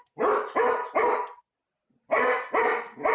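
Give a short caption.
Beagle barking repeatedly, in quick bursts of two to four loud barks with short pauses between, ending in a drawn-out call that falls in pitch.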